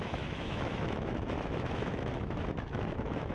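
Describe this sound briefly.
Steady wind noise buffeting a GoPro's microphone, mixed with road and tyre rumble, from a Kaabo Wolf King GT electric scooter riding along at speed.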